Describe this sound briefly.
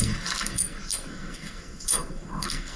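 Coins clinking together as they are picked up and stacked in the hand to be counted: a faint, irregular scatter of light metallic clicks and chinks.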